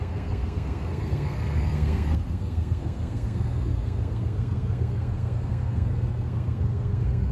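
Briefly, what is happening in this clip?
City street traffic: a steady low rumble of vehicles.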